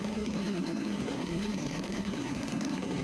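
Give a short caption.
Airbus A320-family airliner's turbofan engines at takeoff thrust, heard from inside the cabin as a loud, steady roar with runway rumble during the takeoff roll.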